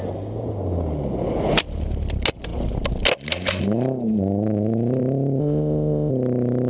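Rally car at speed on a gravel road, with a rough noisy rush broken by several sharp cracks. From about halfway its engine sets in as a loud drone that dips and rises once, then holds a steady, slightly wavering note.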